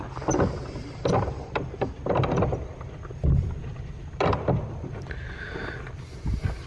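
A series of irregular knocks and scuffs, roughly one a second, with a brief faint squeak near the end.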